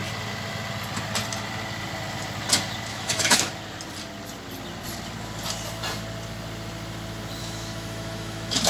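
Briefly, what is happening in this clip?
Mini excavator's diesel engine running steadily as it digs and dumps mud, its note shifting slightly in pitch as the arm works, with several short sharp clanks from the bucket and arm.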